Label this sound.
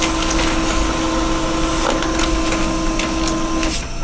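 printer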